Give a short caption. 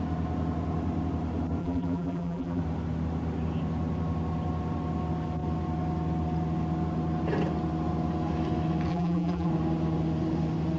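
Steady mechanical hum with several fixed tones underneath.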